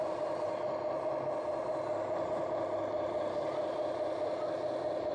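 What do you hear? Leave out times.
Remote-controlled MAN Highline model truck running, its engine sound module giving a steady diesel-like hum.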